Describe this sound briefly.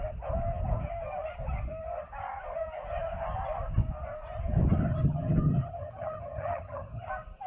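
A pack of beagles bays continuously as it runs a rabbit, with many high, wavering hound voices overlapping.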